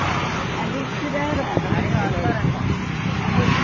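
Street traffic noise, with short stretches of indistinct voices talking.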